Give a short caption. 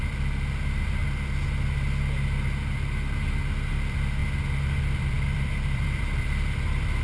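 Light piston aircraft's engine and propeller running steadily at cruise power, heard from inside the cockpit as an even drone with a steady hum.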